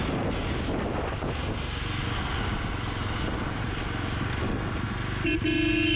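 Jawa 42 motorcycle's single-cylinder engine running steadily under way, with road and wind noise. Near the end a horn gives a short toot and then one steady honk of about a second.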